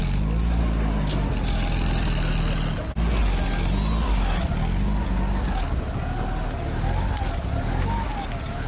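Porsche 944's four-cylinder engine running at idle, a steady low exhaust rumble.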